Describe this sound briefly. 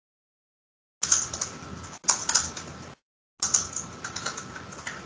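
Computer keyboard typing in irregular runs of keystrokes, with a faint steady tone beneath.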